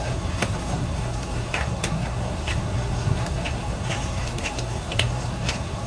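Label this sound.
bolt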